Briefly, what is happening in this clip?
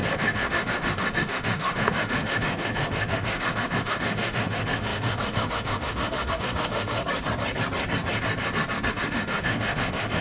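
Coarse 100-grit sharpening stones on a Wicked Edge guided sharpener scrubbing rapidly back and forth along a clamped chef's knife edge, a steady rasp of abrasive on steel. It is the grinding stage that sets a 25-degree bevel and raises a burr along the edge.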